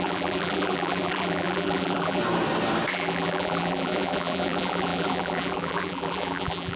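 Air blower of a clear acrylic lottery ball machine running steadily, with the lottery balls being tossed about and tapping against the plastic. One sharp click comes a little under three seconds in. The airflow dies down near the end as the balls settle.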